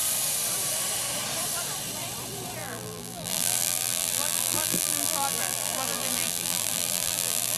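Chainsaw cutting into a block of ice, a steady loud hiss of shaved ice. It eases off about two seconds in and bites back in about a second and a half later.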